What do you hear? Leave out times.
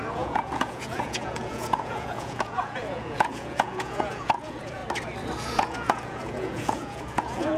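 Handball rally: a series of sharp, irregularly spaced smacks as the ball is struck by hand and rebounds off the concrete wall and court, with voices talking in the background.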